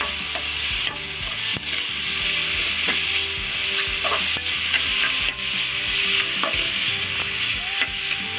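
Shredded cabbage sizzling in hot oil in a metal pot while a spoon stirs it, with a few sharp knocks of the spoon against the pot.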